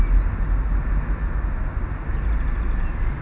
Hochwaldstraße, 12:30 Uhr, PCM Rekorder
11 May 2013, 12:30